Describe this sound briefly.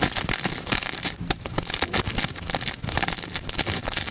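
White gym chalk blocks being crushed and crumbled by hand into loose chalk, a dense, rapid run of crunching and crackling, sped up to double speed.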